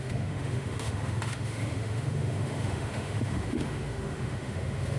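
A few light clinks of a metal ladle against a steel pot of gravy over a steady low hum.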